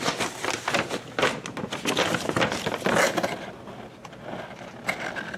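A paper instruction sheet rustling and crinkling as it is unfolded and handled, irregular for about three seconds, then quieter with only occasional light rustles.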